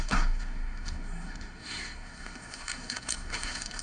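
Trading cards and a foil card-pack wrapper being handled: two sharp card snaps right at the start, the loudest sounds, then faint crinkling of the foil pack and a few light clicks about three seconds in.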